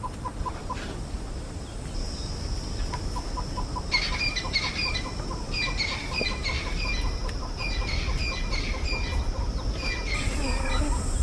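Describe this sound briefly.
Outdoor bush ambience with birds calling.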